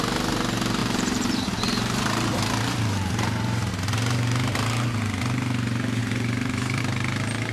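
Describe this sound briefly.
ATV engines running, a steady low drone that shifts a little in pitch now and then as the machines move.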